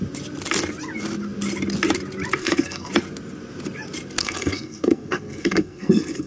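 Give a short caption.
Chef's knife cutting fried tofu and crisp fried wonton batagor on a plastic cutting board: irregular sharp taps of the blade striking the board.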